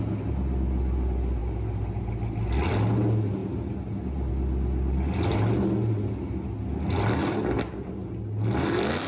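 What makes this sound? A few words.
car engine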